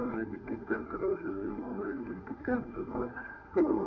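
Speech only: a man's voice talking or reciting without a break, in an old recording that sounds thin and muffled, with nothing above the middle of the voice's range.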